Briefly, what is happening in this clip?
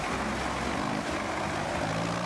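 Off-road vehicle engines revving up and down under load while driving through deep mud and water, over a steady hiss of churning water.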